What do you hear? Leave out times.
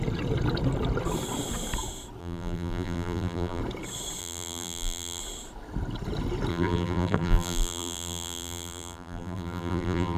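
Scuba diver breathing through an open-circuit regulator underwater.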